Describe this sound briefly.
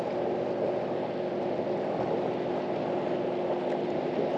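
Sea water lapping and swishing around a kayak's hull, with a few small splashes.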